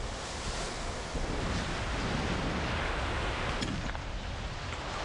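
Wind buffeting the microphone over surf washing against jetty rocks, a steady loud rush strongest in the low end.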